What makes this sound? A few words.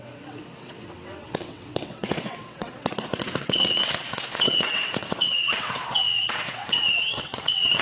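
fireworks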